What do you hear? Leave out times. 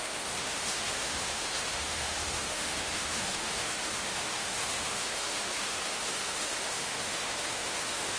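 Steady rain falling on a wet hard surface.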